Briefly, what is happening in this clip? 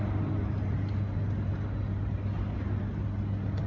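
Steady low rumble of road traffic, a bus among it, heard through a glass-fronted lobby.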